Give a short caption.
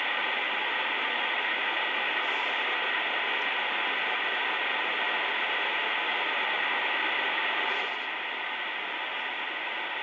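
R-390A tube communications receiver's speaker putting out steady hiss and static as the set wakes up on reduced line voltage from a variac, with two faint steady tones in the noise. The hiss grows slightly louder.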